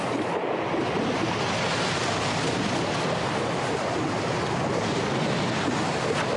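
Underwater hydrophone recording of a melting Arctic glacier: a steady, dense hiss with a few sharper clicks, the noise of trapped air bubbles bursting out of the melting ice.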